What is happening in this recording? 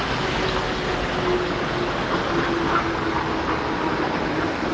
Sound effects > Vehicles
tram distant decelerating
Tram decelerating at a small distance with a nearby slow-moving car with winter tyres passing by. Recorded on a parking lot-tram crossing with the default device microphone of a Samsung Galaxy S20+. TRAM: ForCity Smart Artic X34
deceleration, transport